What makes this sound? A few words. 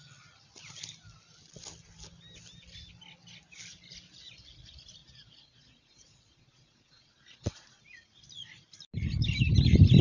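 birds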